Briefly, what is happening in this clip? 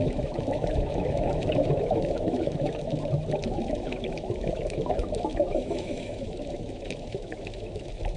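Underwater recording through a camera housing.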